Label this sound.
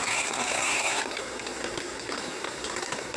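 coffee grinder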